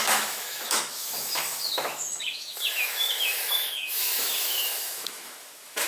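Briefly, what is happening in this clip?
Scattered knocks and creaks of footsteps on decayed wooden floorboards.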